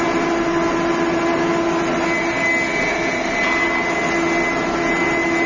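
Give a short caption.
D51Y-1000 ring rolling machine running, a steady loud mechanical hum and drone.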